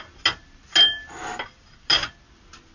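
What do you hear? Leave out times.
Metal box grater knocking and clinking against a glass bowl: several separate knocks with short metallic ringing.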